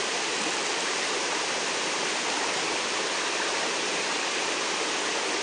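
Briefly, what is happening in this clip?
Steady rushing of river water flowing over rocks, an even noise with no change throughout.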